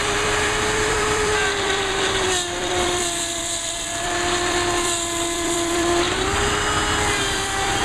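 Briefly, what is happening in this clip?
Hand-held variable-speed trim router with a 1/4-inch bit running continuously as it cuts along a template through an LED panel, a steady whine that dips and rises in pitch as the bit loads and frees. A vacuum hose held at the bit draws off the cutting debris.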